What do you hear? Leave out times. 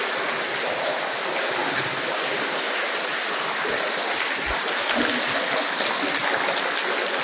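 A small cascade of water running steadily underground: a continuous, even rushing hiss.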